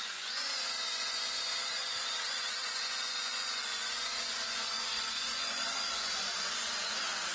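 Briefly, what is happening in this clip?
Z908 Pro mini quadcopter's propellers whining steadily as it hovers low and comes down to land.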